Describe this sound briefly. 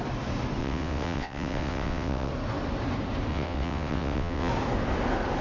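Steady, loud rumble of commercial kitchen equipment.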